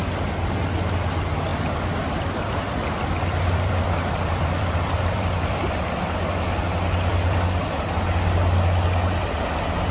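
Shallow creek water rushing over a rocky riffle: a steady rushing noise with a low rumble underneath.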